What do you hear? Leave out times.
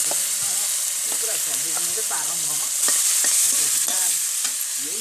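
Sliced onions frying in hot oil in an iron kadai, giving a loud, steady sizzle. A metal spatula clicks and scrapes against the pan as they are stirred.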